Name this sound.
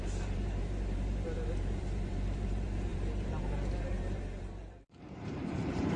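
vehicle engine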